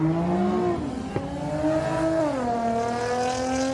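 High-performance car engine accelerating hard past the crowd, its note climbing and dropping sharply at two upshifts. There is a single sharp pop about a second in.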